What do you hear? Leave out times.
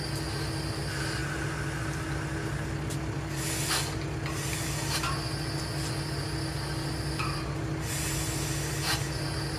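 The diesel engine of the KiHa 3710 railcar idles steadily at the platform with a low hum.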